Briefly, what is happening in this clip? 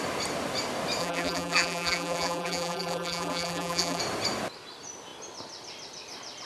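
Dawn chorus of birdsong, rapid repeated high chirps over a steady hiss.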